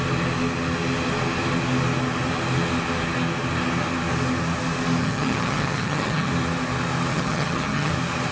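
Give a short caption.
Twin turboprop engines of an ATR airliner (Pratt & Whitney PW127) running at taxi power as it rolls and turns: a steady drone with a low propeller hum and a hissing whine above it.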